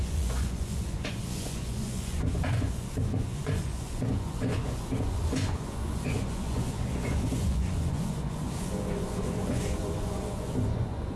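Whiteboard eraser wiping a board: a run of short rubbing strokes, thickest between about two and five seconds in, over a steady low hum.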